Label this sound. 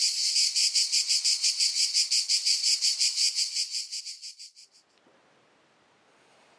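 insect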